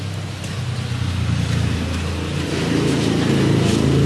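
A motor vehicle engine running with a steady low hum that slowly grows louder.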